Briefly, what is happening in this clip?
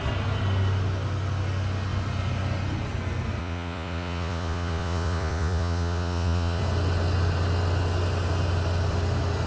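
Ford 5.0 V8 of a 1993 Mustang GT running steadily at a raised idle, revved up and held there by the EEC-IV computer during its cylinder balance test, in which it cuts each injector in turn to check the health of each cylinder.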